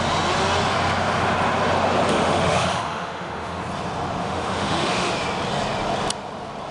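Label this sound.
vehicle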